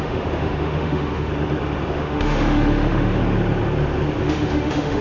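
Yamaha YZF 1000cc motorcycle's four-cylinder engine running at a steady cruising pace, with wind and road noise; a deeper, louder rumble comes in about two and a half seconds in.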